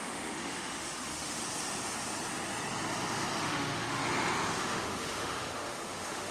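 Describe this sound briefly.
City street traffic: engines running low and vehicles driving past.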